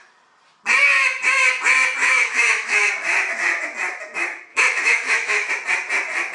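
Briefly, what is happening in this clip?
JJ Lares duck call being blown.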